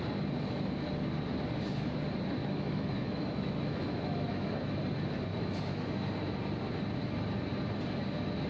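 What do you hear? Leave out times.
Cold pad batching dyeing range running steadily: a continuous machine hum with a constant high whine over it and a few faint clicks now and then.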